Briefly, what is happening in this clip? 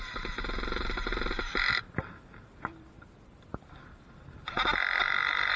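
A handheld power tool's electric motor runs in two bursts with a steady whine.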